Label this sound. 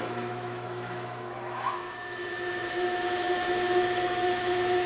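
dough mixer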